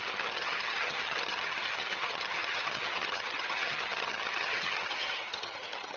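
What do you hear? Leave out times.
OO gauge model train, a Bachmann Class 90 locomotive with a rake of Mark 3 coaches, running past on the track with a rumble and a dense patter of clicks from the wheels.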